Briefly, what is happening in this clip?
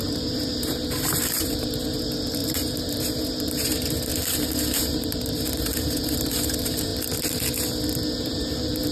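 Dry leaves crumpling and crackling as they are pushed into a small leaf-and-twig fire.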